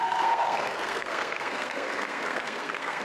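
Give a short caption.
Small audience applauding steadily.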